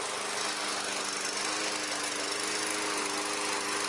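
Gas walk-behind lawn mower engine running steadily.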